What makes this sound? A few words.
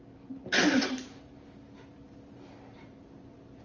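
laughter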